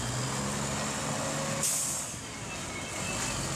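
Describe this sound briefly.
2003 Mack CV713 Granite concrete mixer truck's diesel engine running as the truck pulls away and drives off.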